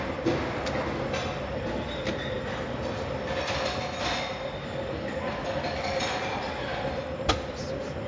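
Steady rushing kitchen noise with a constant hum, under scattered light taps and knocks from dough being pressed out and handled at the bread oven; the knocks come more often near the end.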